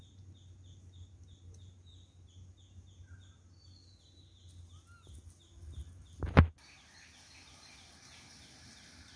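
A bird's short high call repeated about three times a second over a low steady rumble of outdoor noise, with one loud thump about six seconds in.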